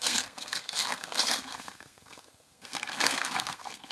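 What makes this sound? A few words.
wrapping paper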